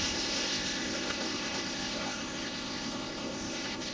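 Pork tenderloin slices sizzling steadily in a stainless steel frying pan, under a constant hum, with a faint knock about four seconds in as a bowl of vegetables is brought to the pan.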